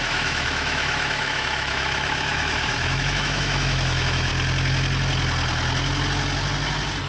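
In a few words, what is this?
truck engine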